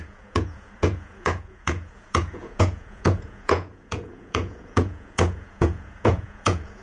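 A stone pestle pounding pieces of slate pencil in a stone mortar, crushing them to powder. The strikes come in a steady rhythm of about two a second, with a short break about three and a half seconds in.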